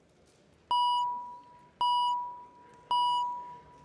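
Chamber voting chime sounding three times about a second apart, each tone starting sharply and fading out: the signal that the roll-call vote is open.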